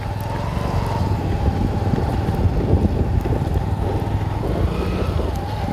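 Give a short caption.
Steady engine and road rumble of a slow-moving vehicle pacing a runner, with wind buffeting the microphone. The engine pitch rises and falls slightly a few times.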